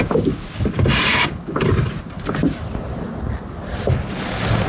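Rubbing and scuffing as a bass and fishing gear are handled in a plastic kayak, with a short rasping hiss about a second in and a few light knocks in the second half.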